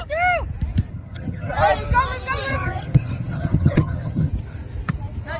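Outdoor youth soccer sideline: a short shout just after the start, fainter overlapping calls from players on the field, and one sharp thud of a soccer ball being kicked about four seconds in, the loudest sound.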